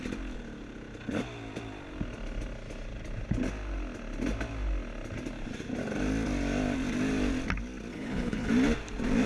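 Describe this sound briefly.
Off-road dirt bike engine revving up and down as it is ridden over rough trail, with several sharp knocks and clatter.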